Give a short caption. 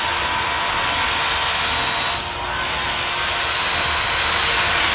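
Pressure washer starting up.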